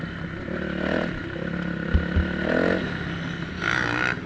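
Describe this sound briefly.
Dirt bike engine recorded onboard, revving hard in several bursts of throttle with rising and falling pitch.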